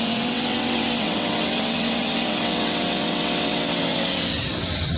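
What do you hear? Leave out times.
Chevrolet C10 pickup's engine revving hard on a drag strip.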